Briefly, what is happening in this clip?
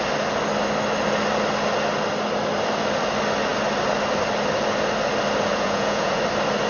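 Hair dryer running steadily: an even rushing blow of air with a steady low hum under it.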